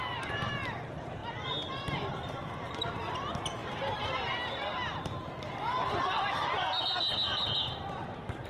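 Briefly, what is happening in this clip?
Indoor volleyball rally in a large hall: players shouting calls over a steady background of hall chatter, with sharp ball contacts.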